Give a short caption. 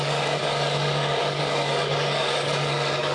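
Deutz 8006 tractor's air-cooled six-cylinder diesel running flat out under full load as it drags a weight-transfer sled, holding a steady pitch the whole pull.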